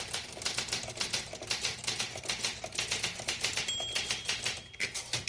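Typewriter keys clattering in a fast, steady run of sharp clicks, about seven or eight a second, with a brief ringing tone about four seconds in; the typing stops suddenly near the end.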